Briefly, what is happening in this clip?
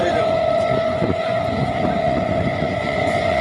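Suburban electric multiple-unit train running, heard from inside the coach near the open door: a steady high whine with overtones over a loud rumble and rushing air.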